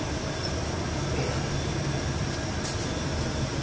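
Tour coach driving along the road, heard from inside the cabin: a steady low drone of engine and road noise.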